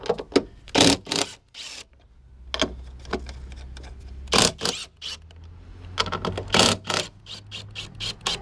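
Cordless impact wrench with a 13 mm socket and extension, hammering in several short bursts of rapid clatter as it undoes the strut top-mount nuts on a BMW's front strut tower.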